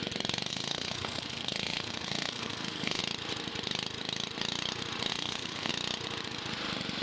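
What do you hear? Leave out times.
Old Briggs & Stratton single-cylinder washing-machine engine running steadily.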